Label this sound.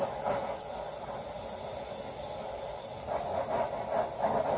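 gas torch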